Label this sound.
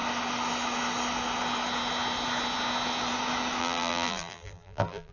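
heat gun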